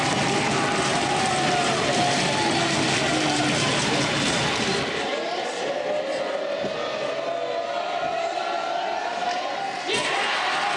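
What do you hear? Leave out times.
Rink crowd and young players cheering and shouting, with many voices at once including high children's shouts, celebrating the winning goal at the final whistle.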